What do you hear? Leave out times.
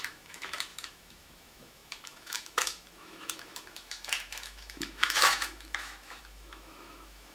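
Light clicks, taps and paper crinkling as a paintbrush and paper cupcake liners of wax are handled around a metal muffin tin.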